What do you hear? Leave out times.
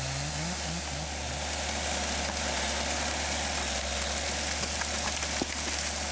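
Backhoe loader engine running under load as its boom pushes against a tall tree.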